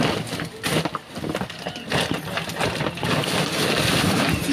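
Hands rummaging through a fabric bag, rustling the plastic-wrapped packages inside with irregular crinkles and soft knocks.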